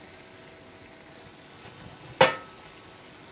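Chicken drumsticks in a thick ketchup sauce sizzling softly in a non-stick frying pan over low heat. About two seconds in, a glass lid is set down on the pan with one sharp clink.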